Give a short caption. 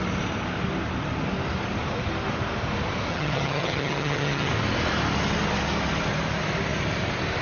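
Jet engines of a landing Boeing 737.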